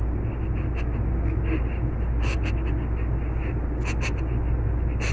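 A cat walking on carpet, its claws catching with a few faint scratchy clicks, mostly in pairs, over a steady low room hum.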